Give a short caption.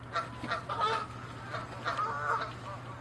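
Canada geese honking loudly and rapidly over one another in a territorial fight.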